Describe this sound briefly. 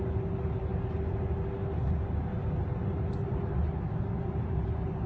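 Steady road and engine noise heard inside a car's cabin while driving at speed, with a constant droning hum running under the rumble.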